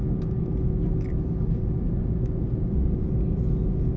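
Airbus A320 cabin noise while taxiing: a steady low rumble from the engines at low taxi power, with a steady hum and a few faint ticks.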